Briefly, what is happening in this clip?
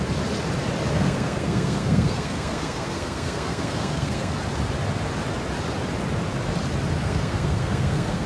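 A truck fire burning: a steady rushing noise.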